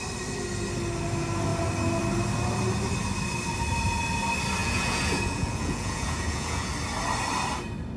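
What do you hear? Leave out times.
Frecciarossa high-speed electric train approaching and running through the station without stopping.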